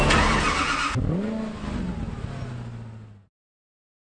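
Koenigsegg CCXR Edition's supercharged V8 revved once, its pitch rising and falling, then idling with a low steady note. It cuts off suddenly about half a second before the end.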